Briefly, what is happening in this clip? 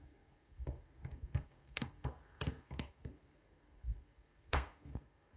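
Lock pick clicking and scraping against the pin stack inside a euro-profile cylinder lock while it is being picked under tension: light metallic clicks at an irregular pace.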